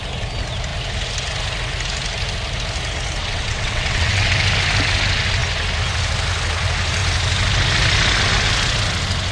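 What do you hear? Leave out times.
A 1917 Bristol F.2B Fighter biplane touching down and rolling out on grass, its engine running steady at low power.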